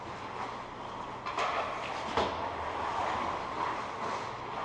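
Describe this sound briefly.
Ice hockey being played in an indoor rink: skate blades carving and scraping across the ice in a continuous rasp, broken by sharp irregular clacks of sticks and puck against each other and the boards, over a steady low hum.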